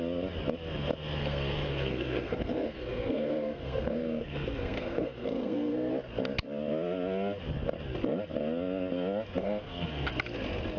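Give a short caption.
KTM 150 XC two-stroke single-cylinder dirt bike engine being ridden hard on and off the throttle, its pitch rising and falling over and over through revs and gear changes.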